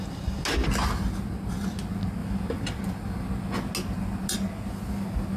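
A few sharp clinks and knocks of utensils against a metal cooking pot as thick gravy is stirred, the loudest under half a second in and a quick cluster around three and a half seconds in, over a steady low hum.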